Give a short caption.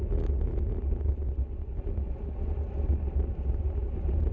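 Wind rushing over the microphone of a camera on a racing bicycle at speed: a steady low rumble, with scattered faint clicks.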